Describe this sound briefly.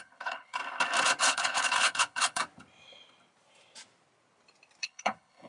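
Metal parts of a restored drill press stand being fitted by hand: rubbing and rapid clicking of metal on metal in two spells.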